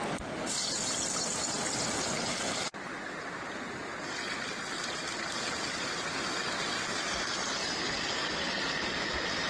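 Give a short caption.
Mountain stream rushing over rocks: a steady hiss of flowing water that jumps up and down in level at several abrupt cuts.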